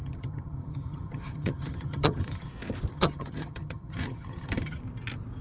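Steady low electric hum, with a few sharp knocks and clicks about halfway through as a small bass is handled and unhooked on a boat deck.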